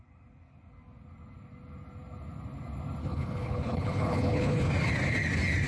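Renfe AVE S100 high-speed electric train approaching and passing at speed: a rushing sound that grows steadily louder, with a steady whine that stops about four and a half seconds in as the train reaches the microphone and a loud rush of wheel and air noise takes over.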